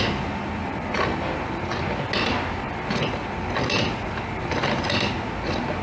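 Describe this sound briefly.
3D-printed plastic mechanical counter being turned by hand: its gears and digit wheels give irregular sharp plastic clicks as the digits advance.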